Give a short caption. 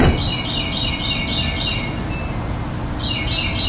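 Backyard ambience: a steady low rumble of distant traffic under a constant high insect drone.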